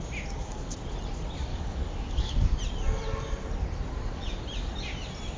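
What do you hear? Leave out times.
Outdoor garden ambience: scattered bird chirps and calls over a steady low background rumble.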